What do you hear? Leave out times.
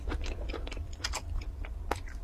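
Close-up biting and chewing of a slice of pizza.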